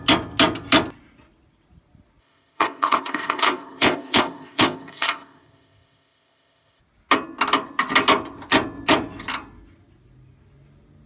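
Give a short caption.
Hammer blows on a steel drift punch, driving the upper center pin bushing up into a VW bus front axle beam from below.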